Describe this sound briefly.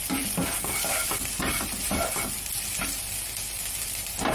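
Chicken pieces sizzling in hot oil in a pan.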